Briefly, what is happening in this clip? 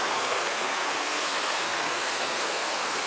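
Steady rushing of water, an even hiss that holds at the same level throughout.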